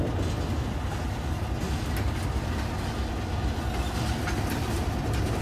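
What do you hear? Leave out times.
Freight train of box wagons rolling slowly past on steel rails: a steady low rumble of wheels, broken by a few sharp clanks and wheel clicks.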